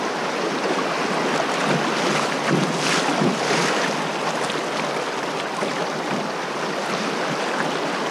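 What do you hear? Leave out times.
Whitewater rushing around a canoe running a rapid: a loud, steady rush of water and spray, with a few brief knocks.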